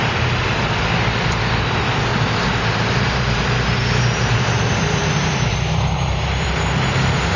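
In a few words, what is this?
bus engine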